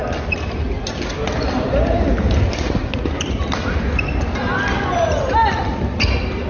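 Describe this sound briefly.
Badminton rallies on an indoor wooden court: sharp racket strikes on the shuttlecock, thuds of footwork and short squeaks of court shoes on the floor, over a steady murmur of voices in a large hall.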